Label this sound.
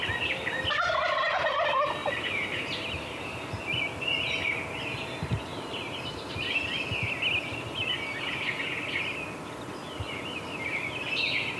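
wild turkey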